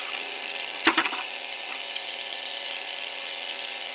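Spiced potato slices sizzling steadily in hot oil in a steel pan, with a brief clatter of the metal spatula against the pan about a second in.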